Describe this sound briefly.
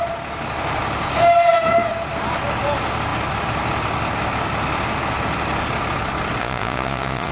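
Fendt Favorit 822 tractor running while its raised tipping trailer unloads soil. A high whistling whine comes and goes over the engine.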